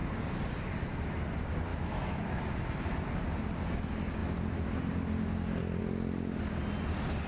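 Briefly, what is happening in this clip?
Steady road traffic noise from a busy toll road, a dense low rumble of passing cars and trucks.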